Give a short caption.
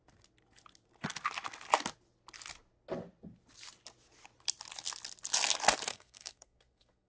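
Plastic wrappers of Upper Deck hockey card packs crinkling in short bursts as packs are handled from the box.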